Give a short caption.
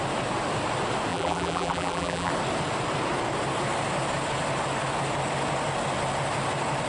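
Semi-truck diesel engine running as the tractor-trailer backs slowly into a parking space: a steady, even noise with a faint low hum underneath.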